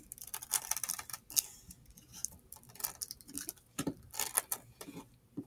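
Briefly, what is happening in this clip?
Fingers rolling a sheet of honeycomb-textured beeswax around a wick on a wooden tabletop.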